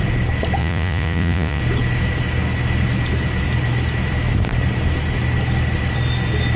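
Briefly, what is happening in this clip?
Water trickling and dripping in a misted turtle enclosure over a steady low hum from the tank equipment, with a faint steady high tone.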